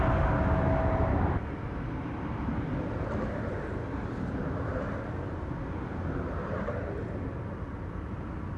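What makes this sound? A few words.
jet engine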